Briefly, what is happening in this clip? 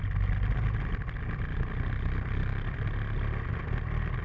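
Dual-sport motorcycle engine running steadily while riding along a dirt road, mixed with a steady low rumble of road and wind noise.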